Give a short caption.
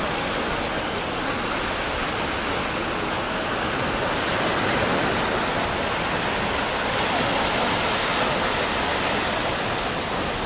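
Small waves washing onto a sandy beach.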